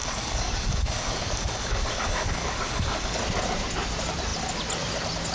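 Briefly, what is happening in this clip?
An elderly Airedale terrier panting softly as he walks slowly on grass.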